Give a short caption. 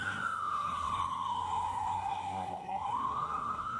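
Fire engine responding.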